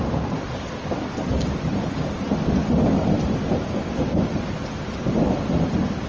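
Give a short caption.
Steady rain falling, with rolling thunder.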